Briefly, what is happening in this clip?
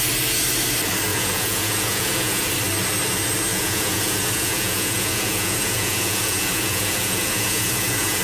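MQ-8B Fire Scout unmanned helicopter running on deck: its Rolls-Royce 250 turboshaft engine and rotors give a steady high whine over an even rushing noise.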